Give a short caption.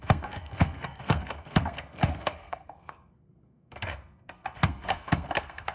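Pampered Chef Rapid Prep Mandoline slicing zucchini and yellow squash: the food holder is pushed down over the blade in quick, rhythmic strokes, each a sharp click, in four runs with short pauses between them.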